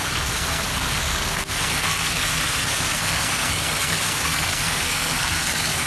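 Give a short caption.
Steady rush of flowing water.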